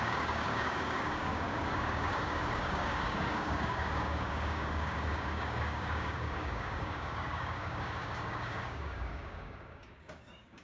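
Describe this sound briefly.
A boat's inboard engine idling steadily, heard loud and close in the engine room.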